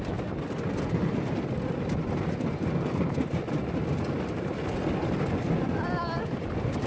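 Wooden roller coaster train rumbling and clattering along its track, heard from on board, loud and steady. A rider gives a short high yell about six seconds in.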